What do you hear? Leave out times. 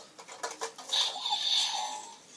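Hard plastic toy pieces being handled.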